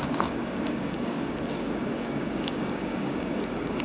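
Knife slicing meat away from a rabbit's rib cage: faint wet squishing with small scattered clicks as the blade runs along the rib bones, over a low steady hum.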